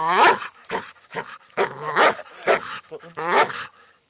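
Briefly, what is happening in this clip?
Blue-nose pit bull growling and whining in a string of short bouts as it pulls and shakes a hanging rope in its jaws, several of the bouts rising in pitch.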